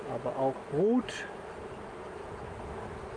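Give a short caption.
Honeybee colony humming steadily from the open hive.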